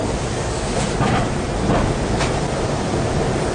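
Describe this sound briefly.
Interior running noise of the Amtrak Coast Starlight rolling at speed: a steady rumble of wheels on rail with a few sharp knocks.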